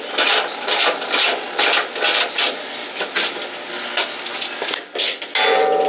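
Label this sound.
ratchet wrench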